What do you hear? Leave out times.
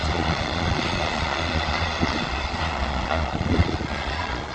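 Empty freight wagons rolling away along the rails with a steady rumble, the train receding into the station.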